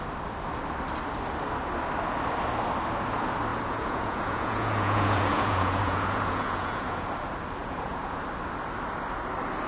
ambience, railway station, square, traffic, city, Voronezh
Square near the main railway terminal (Voronezh)
city, people, street